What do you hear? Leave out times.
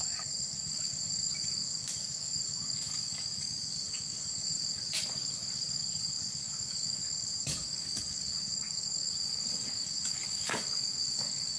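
Steady, high-pitched drone of insects, held on two constant tones.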